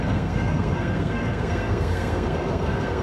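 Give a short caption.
Bilevel commuter coaches roll past a level crossing, their wheels clicking steadily over the rail joints, while the crossing bell rings on a steady note.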